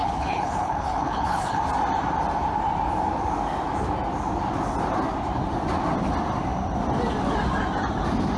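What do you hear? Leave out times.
Singapore MRT C751B train heard from inside the car while running between stations: a steady rail rumble and hiss with a constant whine, and the air conditioning running.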